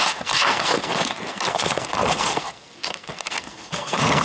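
Irregular rustling, scraping and crackling handling noise as a handheld camera is moved about and brushes against things, with no steady tone.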